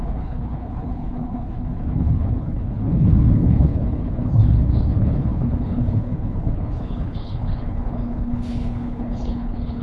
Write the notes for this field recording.
From the MRT station car, Then after the platform and hall, went outside the station